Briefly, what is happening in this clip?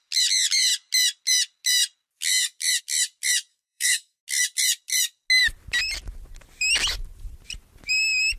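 A series of different animal calls, one after another. It opens with a short low call.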